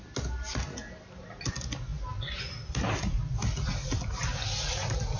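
Computer keyboard being typed on in a slow, uneven run of single keystrokes, the loudest about two and a half seconds in.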